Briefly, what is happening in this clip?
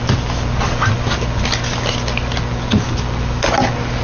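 Trading cards being handled and gathered up, making a few faint, scattered clicks and taps.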